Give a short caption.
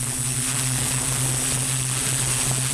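A multirotor's electric motors and 15x5.5 propellers drone steadily, close to the onboard camera, with a high whine above the hum. The hum's pitch and strength shift a few times as the motors change speed.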